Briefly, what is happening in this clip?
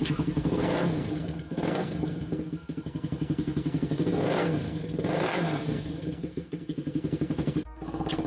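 Small single-cylinder four-stroke motorcycle engine with an open pod air filter, idling and revved in short blips.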